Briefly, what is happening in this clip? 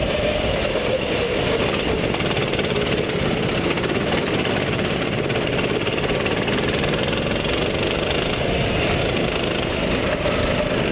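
Sodi RT8 rental kart engine running at racing speed, heard up close from the driver's seat, its note rising and falling again and again as the driver accelerates and lifts through the corners, over heavy wind and road noise. Other karts' engines are audible close behind.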